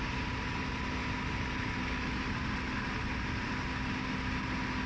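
Wire take-up and coiling machines running: a steady mechanical hum and hiss with a thin, constant whine.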